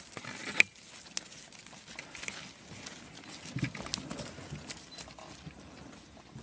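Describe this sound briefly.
Lions and lion cubs walking on a sandy dirt track: soft, irregular padding and scuffing footfalls.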